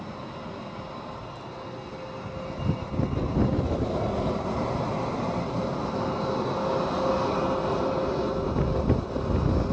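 F-22A Raptor's twin Pratt & Whitney F119 turbofans at taxi power: a steady jet whine over rushing noise, growing louder and rougher about two and a half seconds in as the jet passes close.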